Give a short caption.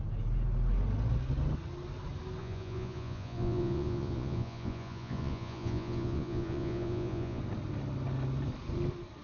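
Diesel engines of heavy earthmoving machinery running, the engine speed stepping up and down as they work.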